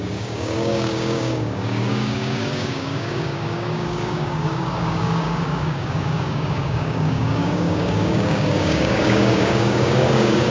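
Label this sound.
race car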